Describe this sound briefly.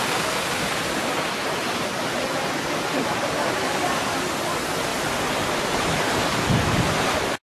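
Kapil Dhara waterfall.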